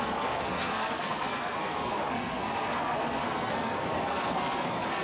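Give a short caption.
Passenger express coaches rushing past at speed: a loud, steady rush of wheel and rail noise with clickety-clack over the rail joints.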